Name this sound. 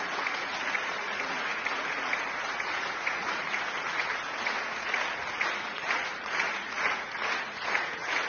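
applause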